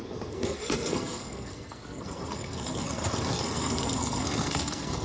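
Wheels of rolling suitcases rumbling over asphalt as they are pulled along, with one sharp click about a second in.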